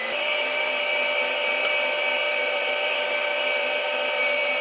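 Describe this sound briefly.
Electric meat grinder's motor running steadily under load, grinding persimmon, dried apricots and sprouted wheat into a paste.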